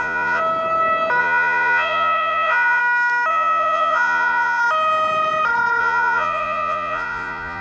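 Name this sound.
siren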